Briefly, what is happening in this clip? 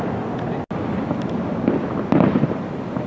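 Aerial fireworks shells bursting in a display finale.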